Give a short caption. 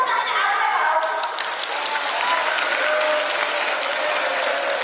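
An audience of children clapping.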